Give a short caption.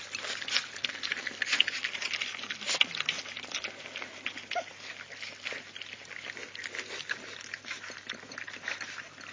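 Several American Staffordshire Terrier puppies eating dry kibble together from a glass plate: a steady, irregular run of small crunches and clicks.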